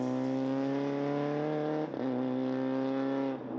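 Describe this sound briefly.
Subaru BRZ rally car's flat-four engine running hard under acceleration, its pitch slowly climbing.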